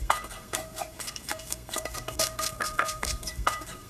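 A wooden spoon scraping and knocking a heavy pan clean of toasted mustard seeds and urad dal as they are emptied onto cooked rice. The knocks come quickly and irregularly, several a second, with the metal ringing briefly after each.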